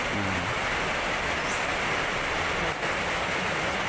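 Steady, even background hiss with no distinct event, and a faint murmur of a voice about half a second in.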